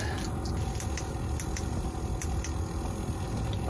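A few light, irregular clicks, about eight in four seconds, from the ice rod and reel being handled as the bait is lowered back down the hole, over a low steady background.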